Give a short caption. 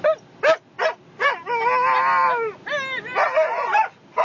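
Siberian huskies howling.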